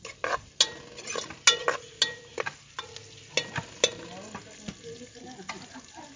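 Long metal ladle clanking and scraping against a large metal cooking pot as sliced onions and garlic are stirred in sizzling oil, the sautéing stage of the dish. The sharp clanks come in quick succession, the pot ringing faintly under them, and stop about four seconds in, leaving a soft sizzle.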